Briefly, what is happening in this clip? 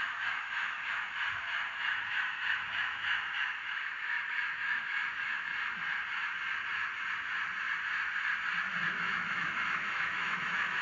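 N-scale model Union Pacific Challenger 4-6-6-4 steam locomotive running along the track, its small motor and wheels whirring with a fast, regular pulsing.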